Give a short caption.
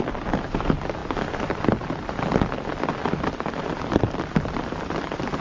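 Heavy rain falling steadily on a tent and the ground around it, with the sharp taps of big drops throughout.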